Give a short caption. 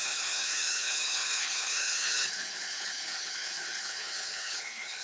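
Handheld rotary tool spinning a small polishing wheel against the steel ball peen of a hammer head: a steady high motor whine with a rubbing grind as the ball face is polished.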